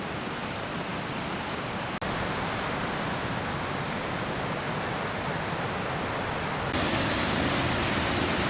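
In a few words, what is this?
waterfall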